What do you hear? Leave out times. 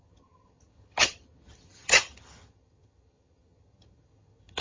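Sharp clicks and clacks, about a dozen at irregular intervals, from tools being slotted into and lifted out of a stainless steel belt holster.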